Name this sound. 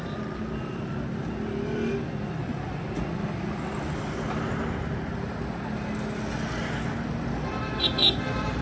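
traffic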